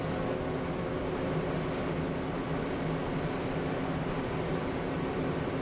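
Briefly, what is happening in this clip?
Inside a 2010 Gillig Low Floor BRT transit bus under way: the rear-mounted Cummins ISL diesel engine runs with a steady, even hum along with road noise in the cabin.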